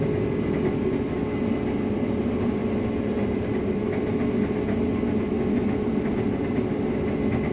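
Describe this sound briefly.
Combine harvester running steadily while cutting wheat.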